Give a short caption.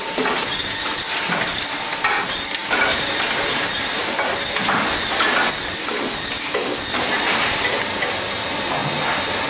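Braher Medoc table band saw running and cutting through fish.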